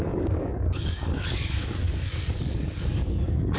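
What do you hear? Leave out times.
Wind buffeting the microphone in a loud steady low rumble, over which an R/C monster truck is heard driving, wheelieing and landing jumps on dirt.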